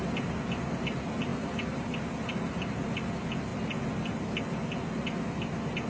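Car turn-signal indicator ticking evenly, about three ticks a second, over the low rumble of the moving car.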